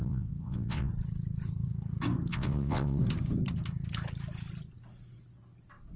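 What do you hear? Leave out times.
Water splashing and streaming off a wire-mesh fish trap as it is hauled out of a lake and set against a boat, with irregular sloshes and knocks.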